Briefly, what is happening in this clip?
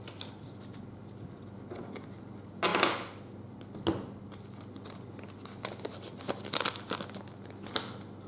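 Foil wrapper of a Panini Prizm trading-card pack being torn open and crinkled.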